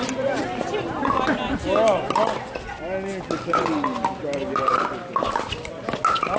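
Pickleball paddles striking the hollow plastic ball during a rally: a string of sharp clacks at uneven intervals, the loudest about halfway through, with voices talking in the background.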